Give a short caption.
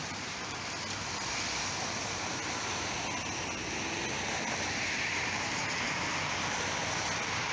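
Tram approaching on its rails and passing close by.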